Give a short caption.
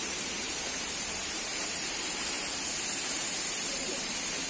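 Steady, unbroken rush of water from a large, heavy-flowing waterfall close by.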